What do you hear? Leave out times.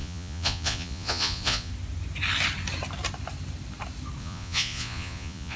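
Pages of a large glossy photo book being handled and turned.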